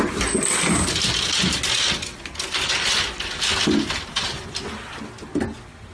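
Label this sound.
dog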